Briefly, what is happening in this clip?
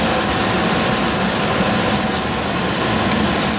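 Oyster mushrooms and egg sizzling steadily in a stainless steel saucepan.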